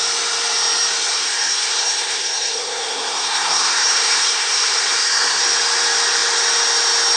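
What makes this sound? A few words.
power sander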